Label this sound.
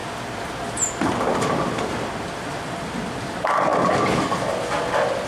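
bowling ball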